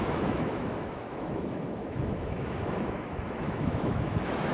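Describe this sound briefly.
Small waves breaking and washing up on a sandy beach, with wind buffeting the microphone.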